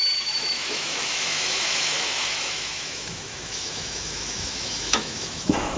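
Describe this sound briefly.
Steam locomotive's driving wheels rolling under braking: a steady hiss of escaping steam and air, with a thin high brake squeal coming and going.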